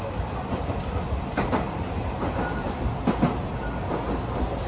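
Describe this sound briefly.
Alpico Kōtsū Kamikōchi Line electric train running between stations.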